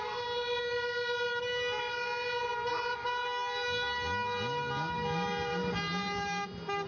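Several car horns held down and sounding together at different pitches, in celebratory honking by passing cars after a football victory.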